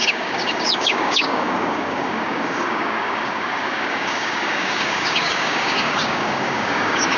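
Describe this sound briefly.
Eurasian tree sparrows giving short, sharp chirps, scattered singly and in quick groups of two or three.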